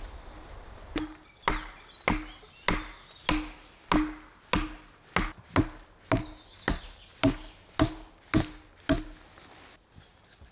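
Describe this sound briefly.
Hatchet striking the top of an upright wooden stake, driving it into the ground.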